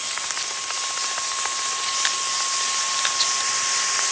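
Rain falling: a steady hiss with many small scattered patters of drops, and a thin steady tone running underneath.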